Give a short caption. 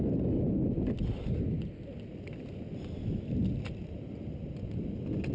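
Inline skate wheels rolling on rough asphalt, a coarse rumbling that swells and fades as the skater strides and glides, with a few sharp clacks of hockey sticks and puck.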